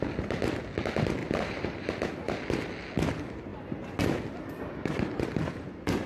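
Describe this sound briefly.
Fireworks exploding all around.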